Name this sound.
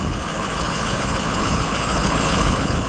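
diesel engine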